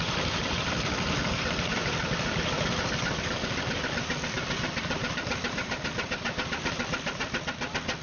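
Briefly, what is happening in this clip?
Steam traction engine working under load, belted to a dynamometer: its exhaust beats come as a quick, even rhythm of chuffs.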